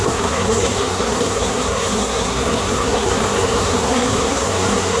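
Honeybees buzzing around an opened hive: a steady, unbroken hum of many bees.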